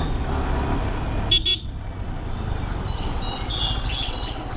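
Yamaha R15 V3 motorcycle being ridden: its 155 cc single-cylinder engine running under steady wind rumble on the microphone. A short high-pitched toot comes about one and a half seconds in, and a few brief high tones follow near the end.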